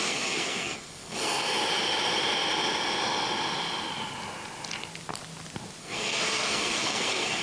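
A woman's slow, deep belly breathing: three long breaths, the middle one fading out over about three seconds, with a few faint clicks between the second and third.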